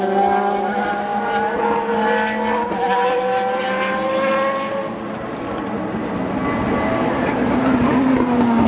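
Race car engines at speed on the circuit, several at once. One engine note climbs steadily over the first few seconds. After a brief dip in level, another car's deeper note falls in pitch as it grows louder near the end.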